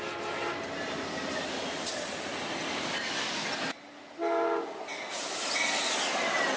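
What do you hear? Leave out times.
Locomotive air horns sounding chords of several notes, in a run of separate recordings cut together.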